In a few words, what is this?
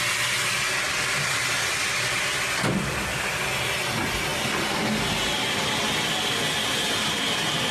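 steam locomotive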